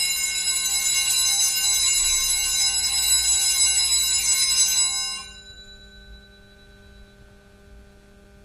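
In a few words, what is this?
altar bell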